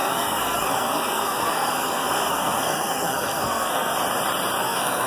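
Handheld gas torch hissing steadily as its flame heats a steel high-pressure diesel fuel line for silver brazing.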